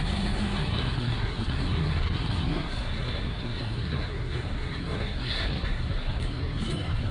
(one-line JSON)
{"title": "Fuxing Rd., Jinhu Township - small Town", "date": "2014-11-03 15:51:00", "description": "Town, Shopping Street, In front of convenience stores, Traffic Sound", "latitude": "24.44", "longitude": "118.42", "altitude": "27", "timezone": "Asia/Taipei"}